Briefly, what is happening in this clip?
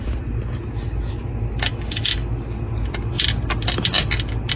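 Scattered light metallic clicks and taps as a chainsaw powerhead is handled, over a low steady hum.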